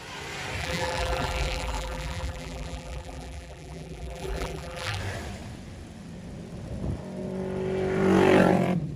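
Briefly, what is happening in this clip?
A few light clicks.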